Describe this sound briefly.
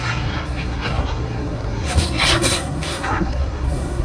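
Busy street-market stall ambience: a murmur of voices over a steady low hum.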